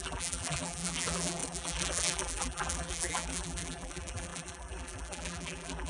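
A horse's hoofbeats on the sand footing of an indoor arena as it goes past close by, as irregular soft knocks.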